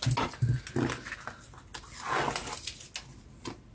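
A dog making short whimpering sounds: a few quick ones in the first second, then a longer one about two seconds in.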